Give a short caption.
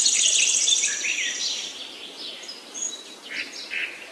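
Lutino cockatiel chattering and warbling.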